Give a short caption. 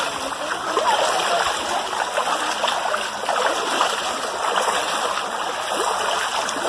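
Bare feet wading through a shallow, sandy stream, the water sloshing and splashing in an irregular patter of steps.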